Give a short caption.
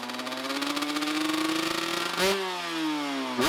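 2020 Kawasaki KX125 two-stroke dirt bike engine on a stand.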